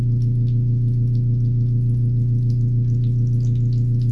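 A loud, steady low electrical hum with faint crackling from food frying in a pan.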